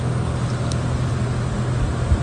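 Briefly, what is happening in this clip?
Steady low mechanical hum with even background hiss, and a faint, high, steady whine above it.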